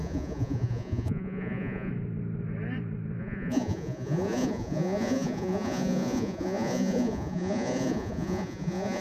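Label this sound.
snowmobile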